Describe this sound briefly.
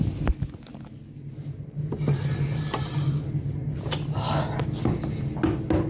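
Touchless soap dispenser giving a short whirring dispense into an outstretched hand, among several sharp clicks and taps. A low steady hum runs underneath.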